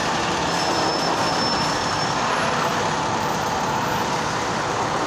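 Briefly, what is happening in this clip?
Fire engine driving slowly past, its diesel engine running steadily, with no siren sounding.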